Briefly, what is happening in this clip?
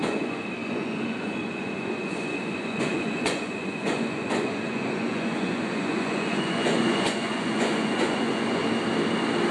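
New York City Subway R train pulling out along the platform: a continuous rumble of steel wheels on rail, crossed by many sharp clicks over the rail joints.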